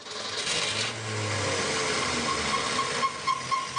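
1965 Ford Falcon inline-six engine starting up, its revs falling as it settles toward idle. From about three seconds in, a regular tick comes through about five times a second: valve clicking, which the owners put down to valve lash set too loose.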